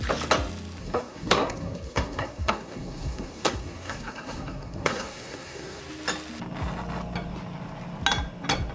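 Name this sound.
knife chopping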